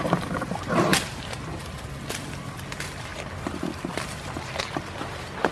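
Goats browsing in leafy bushes: leaves and twigs rustling and snapping as they pull and chew foliage, in short irregular crackles, with a louder brief rustling burst about half a second in.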